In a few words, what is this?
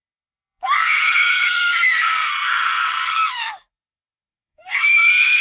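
scream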